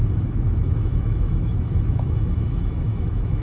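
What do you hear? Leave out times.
Road rumble inside a moving car's cabin.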